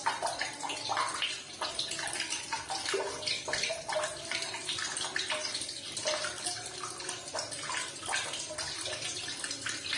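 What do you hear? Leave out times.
Running water splashing steadily at close range, full of small bubbling blips.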